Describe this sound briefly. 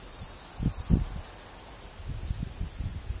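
Steady high-pitched chorus of insects, pulsing evenly throughout.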